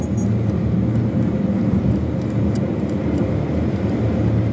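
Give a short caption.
Steady engine hum and road rumble of a moving vehicle, heard from inside while riding in traffic.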